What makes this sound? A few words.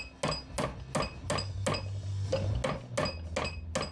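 hammer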